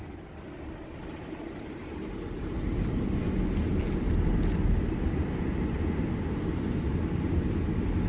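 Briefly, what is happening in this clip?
A car driving slowly, its engine and tyre rumble heard from inside the cabin.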